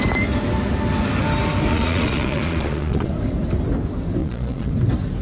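SBB ETR610 high-speed train moving slowly along the platform, squealing with several steady high tones over a low rumble as it slows. About two and a half seconds in, this gives way to a duller, lower hum inside the train.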